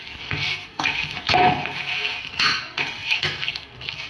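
Soft, oiled dough being kneaded by hand in a stainless steel bowl: irregular knocks and scrapes of the steel bowl as the dough is pressed, the loudest about one and a half and two and a half seconds in.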